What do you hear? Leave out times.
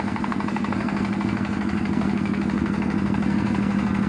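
Yanmar TF120M single-cylinder diesel engine running steadily with a rapid, even knocking beat, belt-driving a generator head.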